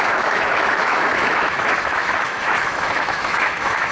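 Applause from the members of a parliamentary chamber: steady clapping from many hands after a point in a speech.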